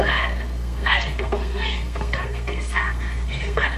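A woman whispering, over a steady low hum.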